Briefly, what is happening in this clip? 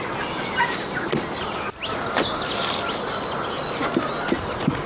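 Outdoor ambience with small birds chirping, broken by a few sharp knocks.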